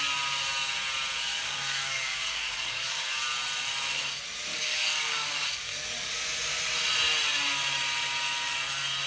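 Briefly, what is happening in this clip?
Angle grinder with a cutting disc cutting into a marble slab.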